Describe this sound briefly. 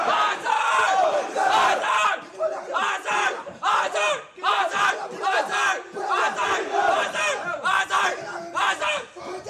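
Many men shouting at once: drill instructors yelling at recruits and recruits shouting back at full voice, the voices overlapping in quick, continuous bursts.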